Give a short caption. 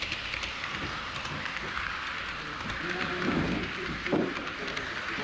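HO scale model train rolling along KATO Unitrack with the camera aboard: a steady rushing hiss of wheels on the rails, with irregular low knocks over the track joints. People's voices murmur in the background.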